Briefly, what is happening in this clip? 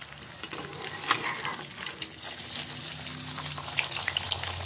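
An egg frying in hot oil in a wok: a steady sizzle with a dense crackle of spitting oil, and a spatula moving in the pan at times.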